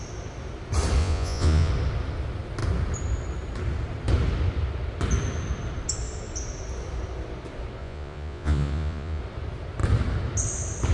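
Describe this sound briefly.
Basketball bouncing on a hardwood gym floor, an irregular series of sharp thuds that echo around the large hall, with short high squeaks between them.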